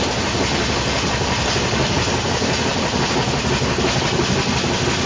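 Running noise of a passenger train heard from on board: the coach's wheels rolling over the rails with a steady, loud rumble.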